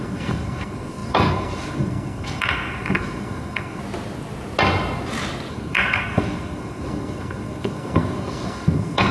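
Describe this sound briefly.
Snooker balls in play: sharp clicks of the cue tip on the cue ball and of ball striking ball, about a dozen spaced irregularly, each with a short ring.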